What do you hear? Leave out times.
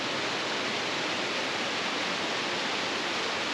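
Waterfall: water rushing steadily and loudly.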